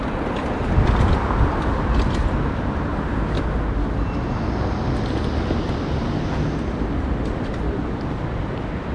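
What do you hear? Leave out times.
City street traffic.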